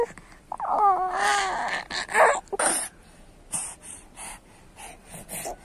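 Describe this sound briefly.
A baby's voice: two high-pitched, wavering cries.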